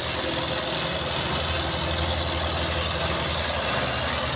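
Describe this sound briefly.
Belarus 510 tractor's diesel engine running steadily while it pulls a heavily loaded sugarcane trolley.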